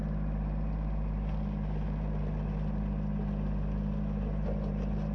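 Kubota L2501 tractor's three-cylinder diesel engine running at a steady speed as the tractor pushes snow with its front snow pusher.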